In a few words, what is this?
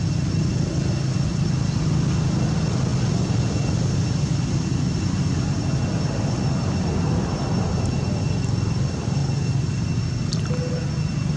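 ambient rumble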